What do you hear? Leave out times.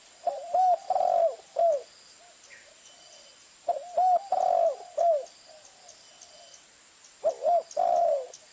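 Caged derkuku (spotted doves) cooing, several birds calling in overlapping turns.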